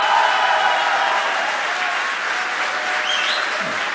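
An audience applauding, the applause slowly tapering off.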